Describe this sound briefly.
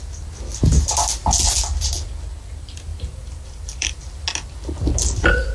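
Kittens playing among toys on a blanket.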